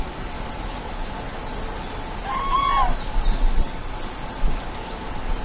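Steady high-pitched chirring of insects such as crickets, over uneven low rumbling. About halfway through comes a single short bird call, a flat note that drops off at the end.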